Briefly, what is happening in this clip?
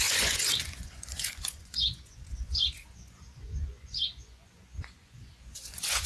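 A hand scraping and digging through dry wood-chip mulch and soil around a garlic bulb: crackling, crunching rustles.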